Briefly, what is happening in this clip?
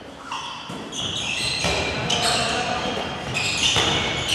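A handball thuds on a sports-hall floor a few times, with short high-pitched squeaks and players' calls, all echoing in the large hall.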